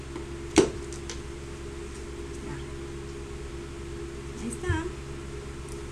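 Steady hum of an electric fan running, with one sharp click about a second in.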